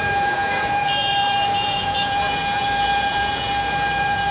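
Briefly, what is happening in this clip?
Emergency siren, plausibly a fire engine's, holding one long steady high note.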